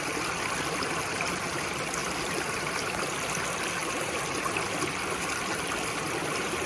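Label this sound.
stream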